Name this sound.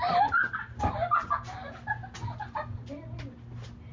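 smack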